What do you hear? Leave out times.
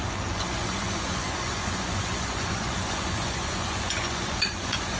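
Diced bell peppers, corn and chicken sizzling in a frying pan with a steady hiss.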